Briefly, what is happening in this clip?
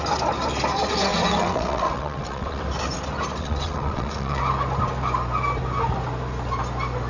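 Crawler bulldozer working: its diesel engine runs steadily, changing pitch with load as it pushes soil, with scattered high squeaks from the tracks.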